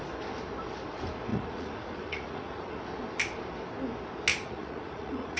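Finger snaps over a steady hiss, five sharp snaps spaced about a second apart from about one and a half seconds in.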